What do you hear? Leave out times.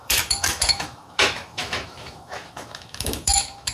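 Ratcheting torque wrench tightening the cam and main-bearing nuts on a VW air-cooled engine case at 14 foot-pounds: runs of sharp ratchet clicks with short pauses between pulls.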